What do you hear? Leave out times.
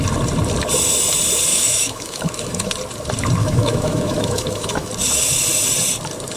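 Scuba breathing heard underwater through a diver's regulator.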